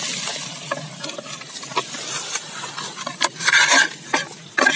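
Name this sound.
bamboo knocking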